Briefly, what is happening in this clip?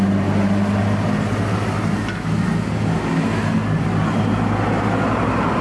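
A motor vehicle engine running steadily, a continuous low hum over road traffic noise.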